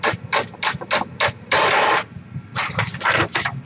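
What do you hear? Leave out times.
Paper being handled: a string of light taps and clicks.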